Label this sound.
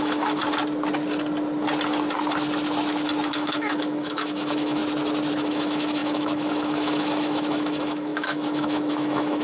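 brush on leather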